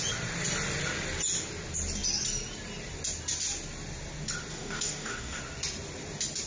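White-rumped shamas (murai batu) giving short, sharp calls, about fifteen at irregular intervals, over a steady low hum.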